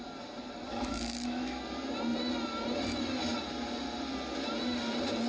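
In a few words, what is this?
car engine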